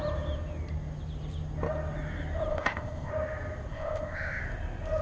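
Crows cawing over and over, short calls repeating every second or so, with one sharp click a little before three seconds in.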